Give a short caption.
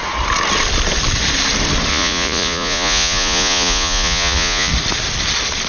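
Wind rushing over a GoPro action camera's microphone while riding a bicycle, with gusty low buffeting and occasional knocks from bumps in the ride.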